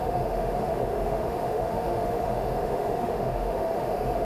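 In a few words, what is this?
jet cockpit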